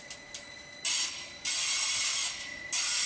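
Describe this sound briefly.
Stadler FLIRT electric multiple unit passing at speed: a few light clicks.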